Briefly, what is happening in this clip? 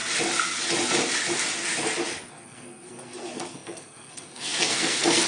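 Whole spices, curry leaves and dried red chillies sizzling in a metal pan as they are stirred, for the masala of a fish curry.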